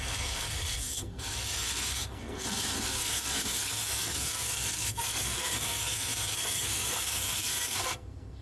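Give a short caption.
Cutting torch hissing in several bursts as it cuts through rusted car body steel.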